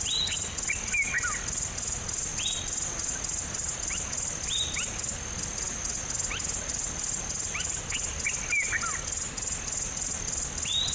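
Bush ambience: a steady, high, evenly pulsing insect chorus, with a small bird giving short, sharp descending calls every couple of seconds.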